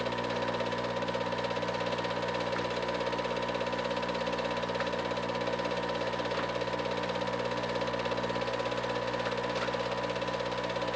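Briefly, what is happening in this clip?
Home-movie film projector running steadily: a constant motor hum with the fast, even clatter of its film-advance mechanism.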